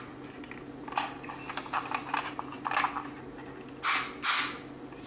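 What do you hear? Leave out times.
A can of compressed air being sprayed in about fifteen short, sharp hissing blasts at irregular intervals, shot through the vents of a smoke detector head to clear smoke-test aerosol out of its sensing chamber so it will not trigger again.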